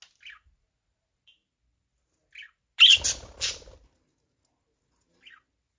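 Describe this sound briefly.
Budgerigars calling.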